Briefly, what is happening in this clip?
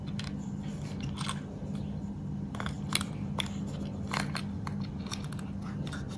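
Small scattered clicks and crackles of a metal screw eye being twisted by hand into a glued hole in a mask's jaw piece, over a faint steady hum.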